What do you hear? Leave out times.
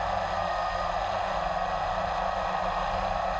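Blade 350 QX3 quadcopter's four electric motors and propellers whirring steadily in flight, heard close up from the camera it carries.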